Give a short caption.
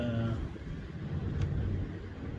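A low, steady rumble of background noise.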